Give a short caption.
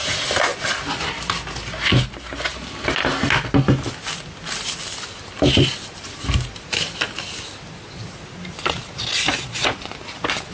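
Hands unboxing a cardboard power bank box: cardboard rubbing and scraping as the box is worked open with a pointed tool and its lid and inner tray are slid out, with irregular sharp taps and a few louder knocks as the box parts and contents are handled on the table.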